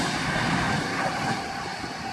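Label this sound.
freight train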